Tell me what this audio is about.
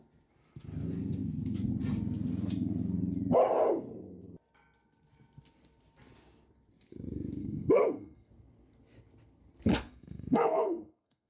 Sound effects > Animals
ANMLDog-Samsung Galaxy Smartphone, CU Aggresive Dog Barks and Snarls, Distant Wind Chimes Nicholas Judy TDC
Aggressive dog barking and snarling with some wind chimes in distance. Performed by Brionna's dog, Avery.
aggresive, barking, distance, dog, Phone-recording, snarling, wind-chimes